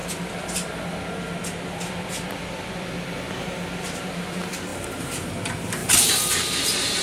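Steady running hum of an M7 railcar with light rattles in the small restroom, then about six seconds in a sudden loud hissing rush starts as the restroom toilet flushes.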